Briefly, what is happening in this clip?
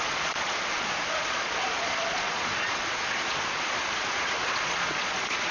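Light rain falling steadily, broken by a few sharp clicks.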